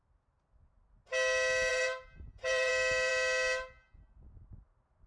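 Denali SoundBomb Split dual-tone air horn blasting twice: a short honk, then a slightly longer one about half a second later. Each blast is a steady two-note chord that starts and stops sharply.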